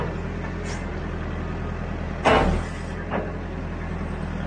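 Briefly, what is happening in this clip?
Backhoe's diesel engine running steadily while the digging arm works, with sharp knocks and clanks from the bucket and boom scattered throughout.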